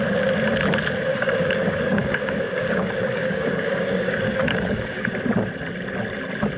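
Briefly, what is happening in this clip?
Steady wind noise on a deck-mounted camera's microphone, mixed with water rushing and splashing along the hull of an RS Aero sailing dinghy sailing in a 15 to 17 knot breeze.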